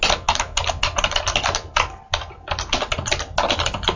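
Typing on a computer keyboard: an irregular run of keystroke clicks, several a second.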